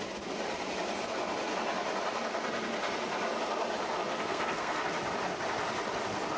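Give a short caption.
Two four-cylinder GWR steam locomotives, 6024 King Edward I and 5029 Nunney Castle, passing close below with a heavy train.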